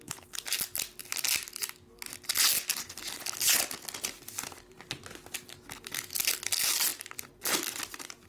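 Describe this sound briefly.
Foil trading-card pack wrappers crinkling and tearing as packs are ripped open one after another, in irregular bursts.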